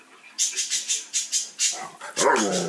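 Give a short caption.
Anatolian Shepherd and Akbash dogs play-fighting.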